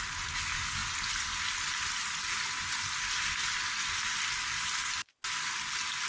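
Light rain pattering: a soft, steady hiss with faint scattered ticks. A brief dropout to silence comes a little after four and a half seconds in.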